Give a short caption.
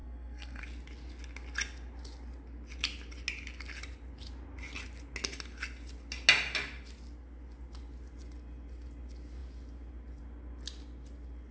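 Scattered sharp clicks and taps of small plastic makeup containers and applicators handled against a clear slime dish.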